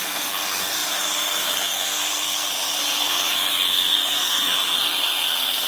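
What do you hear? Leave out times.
DeWalt angle grinder with a cut-off wheel grinding continuously through the steel shackle of a Kryptonite U-lock, with a loud, steady high whine.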